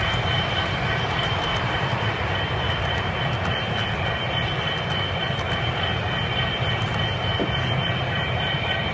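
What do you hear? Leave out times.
HO scale model freight cars rolling past on sectional track.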